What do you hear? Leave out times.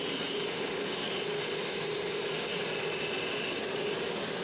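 Wood lathe spinning a thin maple dome while a gouge takes shavings off its top, a dense steady shaving noise.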